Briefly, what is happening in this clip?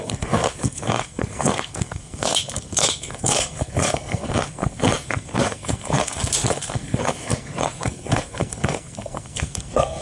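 Close-up chewing of dressed salad: crisp, wet crunches of lettuce and cucumber in a steady rhythm of bites, picked up by in-ear binaural microphones.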